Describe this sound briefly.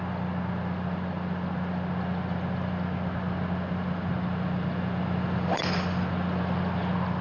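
A golf club striking the ball off the tee.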